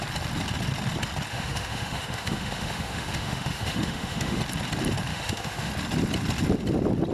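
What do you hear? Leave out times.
Vintage stationary engine running steadily, its firing beats a fast even rhythm.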